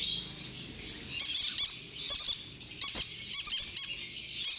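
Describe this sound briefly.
Several pineapple green-cheeked conure chicks calling continuously in high, overlapping chirps and squawks, with a few sharp clicks among them.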